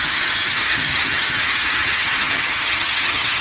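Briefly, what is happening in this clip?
Several HO scale model trains running at once: a steady whir of their small electric motors and wheels rolling on the track.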